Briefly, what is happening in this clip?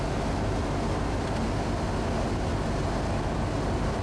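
Case IH 6088 combine's 8.3-litre six-cylinder diesel running steadily, heard from inside the cab as a loud, even noise over a low hum.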